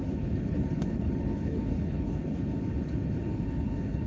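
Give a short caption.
Airbus A320neo turbofan engine at climb power, heard from inside the cabin by the wing: a steady, even rumble with a steady high whine over it.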